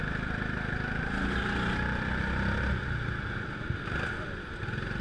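Go-kart engine running under throttle, heard from on board the kart. It grows louder for about a second and a half near the middle, then eases off slightly.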